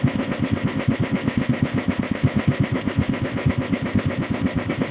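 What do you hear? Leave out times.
Engine of a motorized bangka (outrigger boat) running steadily under way, with a fast, even putter that does not change.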